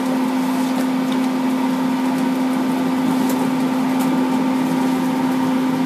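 A steady room hum with a constant pitch, and a few faint light clicks of the cardboard packaging tray being handled.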